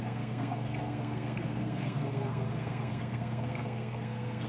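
Water trickling and pouring as it drains between the chambers of a model lift lock, slowing near the end with little water pressure behind it, over a steady low hum.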